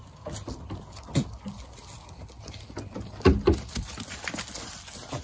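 Nigerian Dwarf goat kids' hooves tapping and clattering on rocks and ground as they jump on and off. The taps come irregularly, with louder thumps about one and a half seconds in and again around three and a half seconds in.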